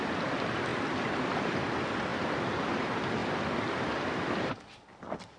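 Steady rush of a shallow, rocky mountain creek. About four and a half seconds in it cuts off abruptly, followed by a few footsteps on a dirt trail.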